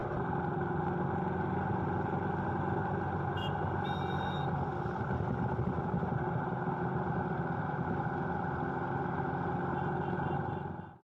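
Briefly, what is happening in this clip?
Steady road traffic and engine noise heard from a vehicle moving along a busy highway among motorcycles and cars.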